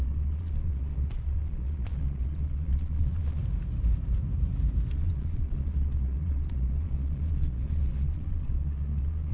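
Car driving on a packed-snow winter road, heard from inside the cabin: a steady low rumble of engine and tyres. The sound drops suddenly to a quieter level near the end.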